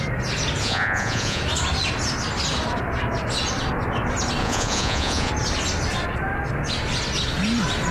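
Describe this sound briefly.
House sparrows chirping in short, scattered calls over a steady background noise.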